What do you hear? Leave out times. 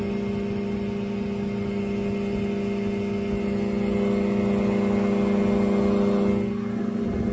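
CGS Hawk ultralight's engine and propeller running steadily at high power in a climb.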